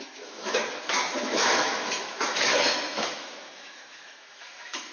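Clattering and rattling of household items being moved about, for two or three seconds starting about a second in, then fading. A single sharp knock near the end.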